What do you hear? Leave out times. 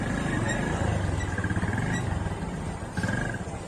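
Busy street ambience: motorcycle engines running close by amid general crowd noise.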